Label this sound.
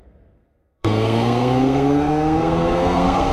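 motorcycle engine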